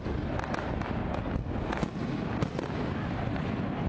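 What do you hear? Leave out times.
Aerial fireworks display: shells bursting in rapid, irregular succession, many sharp bangs and crackles over a continuous low rumble.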